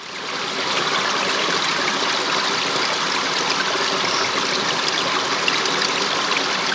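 Running water of a shallow river flowing over rocks, a steady hiss that fades in over the first second.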